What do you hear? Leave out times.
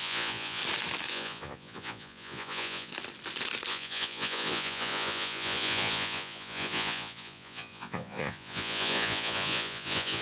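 Plastic bubble wrap crinkling as hands turn and unwrap a bundle, an irregular rustle full of small clicks.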